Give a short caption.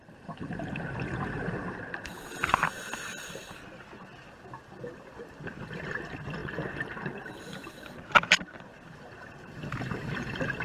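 Scuba diver's breathing heard underwater.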